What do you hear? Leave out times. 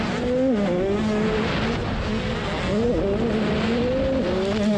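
Dirt bike engine heard from on board while racing.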